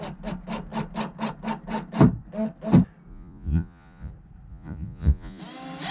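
A quick run of even clicks, about five a second, for about three seconds, then a Makita cordless drill spinning up with a rising whine for about a second near the end.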